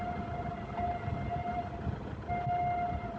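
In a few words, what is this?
train horn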